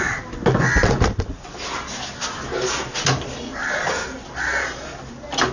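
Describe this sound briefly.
Crows cawing over and over in short calls. Sharp clicks and knocks come from cables and plugs being handled inside a metal PC case.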